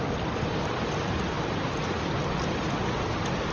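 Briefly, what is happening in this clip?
Small waterfall cascading over rocks into a river: steady rushing, splashing water.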